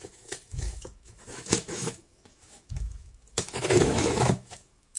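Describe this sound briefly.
A cardboard parcel being opened by hand: its packaging tearing and rustling in several separate bursts.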